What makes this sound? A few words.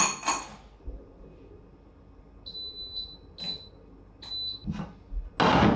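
food preparation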